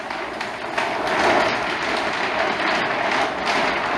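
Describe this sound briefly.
Mylar laminate screacher sail rustling as it is rolled up on a code zero furler, the stiff sailcloth flapping and rubbing against itself as it wraps.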